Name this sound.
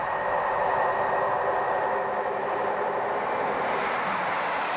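train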